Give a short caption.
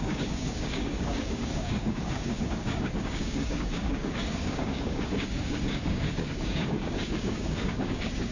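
Nilgiri Mountain Railway train running slowly up the steep ghat grade, its carriage wheels clicking regularly on the rails under steady rumbling noise, heard from a phone held out of the carriage window.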